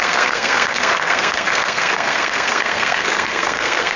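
Television studio audience applauding steadily, a dense patter of many hands clapping.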